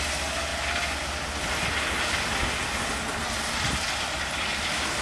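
Loaded BNSF ballast hopper cars rolling slowly over the track while ballast stone pours from their bottom gates: a steady rushing hiss of falling stone over a low rumble of wheels.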